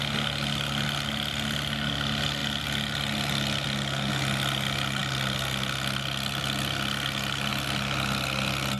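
Cockshutt 35 tractor engine pulling a weight-transfer sled, running steadily under heavy load, its pitch dropping a little about three and a half seconds in as it lugs down.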